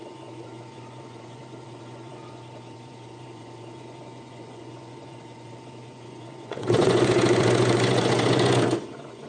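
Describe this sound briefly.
Puritan three-needle industrial sewing machine: its motor hums steadily while the needles stand still, with a few light clicks.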